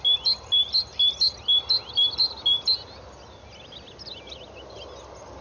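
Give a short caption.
Small songbirds singing.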